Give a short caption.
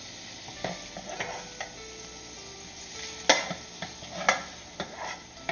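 Olive oil sizzling steadily in a frying pan. A plastic slotted spoon scrapes and knocks against the pan about a dozen times as cooked shrimp are scooped out.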